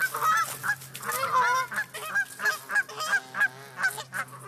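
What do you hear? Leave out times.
Canada geese honking.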